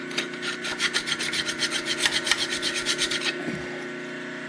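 Hand file rasping on the steel Model T driveshaft in quick short strokes, about six a second, stopping about three and a half seconds in, over a faint steady shop hum.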